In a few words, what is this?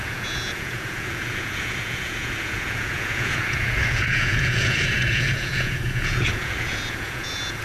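wind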